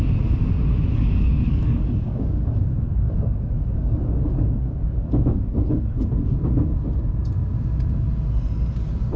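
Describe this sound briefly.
Inside a Tokaido Shinkansen Nozomi train running at speed: a steady, loud rumble with a faint high whine.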